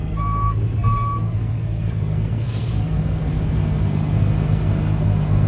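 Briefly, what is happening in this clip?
Heavy diesel engine of an earthmoving vehicle running steadily.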